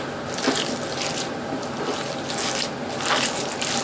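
Diced raw turkey fillet being mixed and pressed by hand with salt and seasoning: soft, irregular wet squishing with a few slightly louder strokes.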